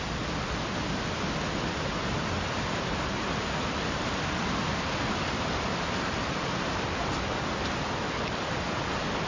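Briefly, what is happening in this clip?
Rushing mountain stream tumbling over rocks: a steady rush of white water.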